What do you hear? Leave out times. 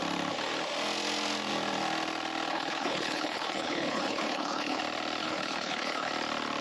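Jigsaw with a general-purpose blade cutting through the metal-skinned trailer door.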